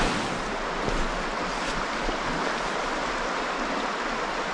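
Water spilling through a beaver dam, then, after a cut about half a second in, the steady flow of a small stream.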